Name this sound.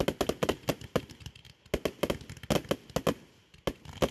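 popping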